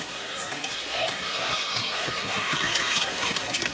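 Basketball shoes squeaking in many short high-pitched chirps on a hardwood court as players run, with a ball bouncing, over arena crowd noise.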